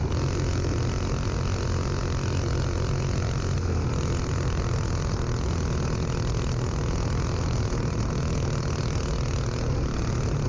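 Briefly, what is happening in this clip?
Go-kart's Honda 5.5 hp single-cylinder engine running steadily under way, heard loud and close from an onboard camera on the kart.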